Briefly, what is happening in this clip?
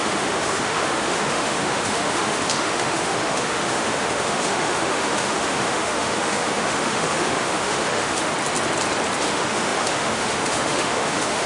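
Steady rain on window glass: an even hiss with scattered small drop ticks.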